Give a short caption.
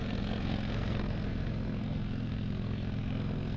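2007 Harley-Davidson Dyna Street Bob's Twin Cam 96 V-twin running steadily at highway cruising speed, heard from the rider's helmet with wind and road noise.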